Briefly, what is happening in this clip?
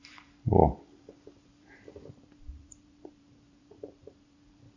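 Light clicks and rustles of gloved hands handling an airsoft hand grenade and its wire loop.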